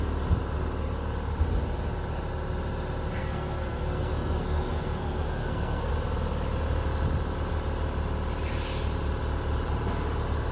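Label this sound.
car engine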